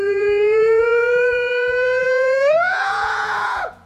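A long, loud vocal scream held on one note for nearly four seconds. Its pitch creeps up slowly, climbs sharply near the end and turns rough and noisy, then cuts off.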